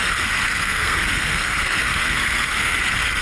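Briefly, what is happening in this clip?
Skydiving freefall airflow rushing over a GoPro camera's microphone.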